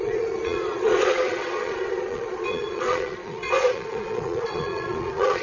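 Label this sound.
steam whistle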